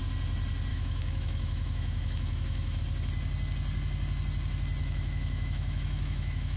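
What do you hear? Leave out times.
Subaru EJ253 2.5-litre flat-four engine idling steadily after a new timing belt and water pump have been fitted, its note shifting slightly a few times.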